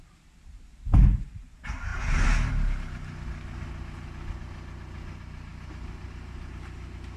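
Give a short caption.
A car engine running close by.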